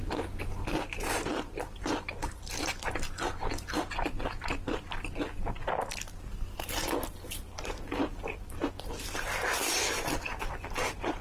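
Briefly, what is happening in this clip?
Close-miked crunching bites and chewing of crispy fried chicken coated in cheese sauce, picked up by a lapel microphone near the mouth: dense, irregular crackling crunches throughout.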